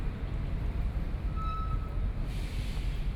Taipei EXPO Park, Zhongshan District - Walking through the Park
Walking through the Park, Helicopter flight traveling through, Traffic Sound, Binaural recordings, Zoom H4n + Soundman OKM II
Taipei City, Taiwan, 20 January 2014